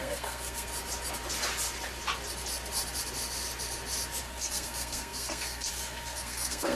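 Pen drawing short strokes on drafting paper: a run of faint, quick scratches, with one louder brief sound near the end.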